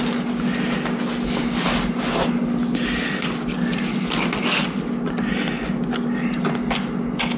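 Vertical-blind slats rustling and scraping as they are handled, with a few light clicks about four seconds in and again near the end as a hand hole punch is lined up on a slat.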